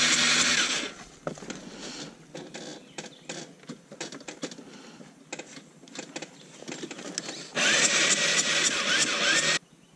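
Yamaha Raptor 660 ATV's electric starter cranking the single-cylinder engine twice, each try about two seconds long, one at the start and one near the end; the engine spins over but never fires, which the rider takes for a snapped timing chain. Light rattles and clicks between the two tries.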